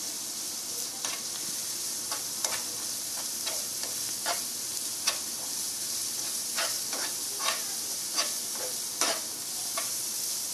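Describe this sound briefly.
Chopped onion and ginger-garlic paste sizzling in hot oil in a non-stick frying pan, a steady hiss.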